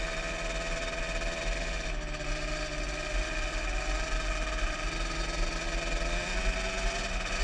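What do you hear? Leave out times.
Yamaha Banshee ATV's two-stroke twin engine running under throttle at a steady cruising pitch, with the pitch dropping briefly and picking up again a few times.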